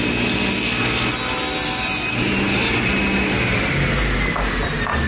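Plywood scraping and sliding on a table saw's crosscut sled as cut pieces are handled. A faint whine slowly falls in pitch through the second half, and there are two light clicks near the end.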